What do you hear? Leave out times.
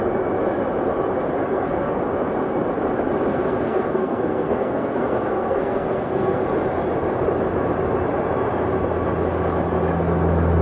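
Approaching freight train hauled by an EMD GP40-2 diesel locomotive: a steady rumble.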